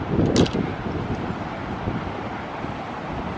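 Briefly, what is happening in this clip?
Wind buffeting the microphone.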